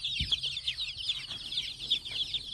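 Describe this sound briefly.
Dozens of baby chickens (chicks) peeping all at once: a dense, unbroken chorus of high-pitched cheeps.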